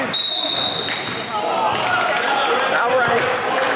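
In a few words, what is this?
whistle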